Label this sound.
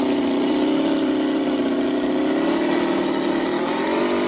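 model engine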